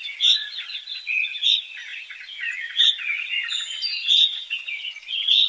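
Birds chirping and singing, several at once and fairly faint, with one sharper chirp standing out about every second and a quarter, five times.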